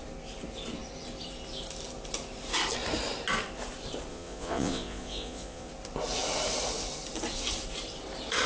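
Kitchen knife on a wooden chopping board while filleting a garfish: a few quiet sharp taps, the loudest near the end, with a couple of seconds of soft scraping just before it as the blade is run along the fish.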